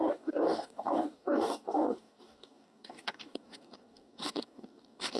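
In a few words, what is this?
rolling pin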